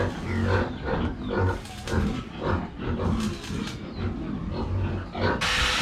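Pigs grunting in a quick run of short calls, about two a second. Near the end a loud steady hiss cuts in suddenly and takes over.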